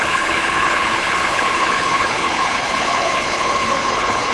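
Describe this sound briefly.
Nishitetsu express electric train standing at the platform just after arriving, its onboard equipment giving a steady hum with several high whine tones.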